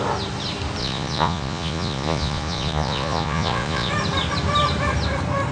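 Chickens clucking, with quick, high, falling chirps repeating several times a second and some longer, steadier calls from about halfway through.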